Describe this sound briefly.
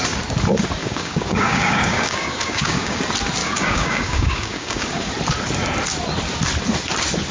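Steps of a walk on a paved path scattered with dry leaves.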